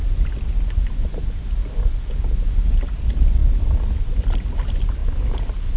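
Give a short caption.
Steady low wind rumble on the microphone, with light water lapping and small splashes against a kayak hull on choppy sea.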